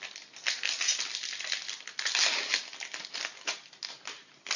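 Crinkling and crackling of an opened foil Pokémon TCG booster pack wrapper as it is handled, with quick sharp crackles throughout.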